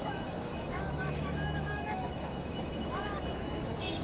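Steady low engine rumble of a nearby motor vehicle, growing stronger for a second or so about a second in, with scattered background voices.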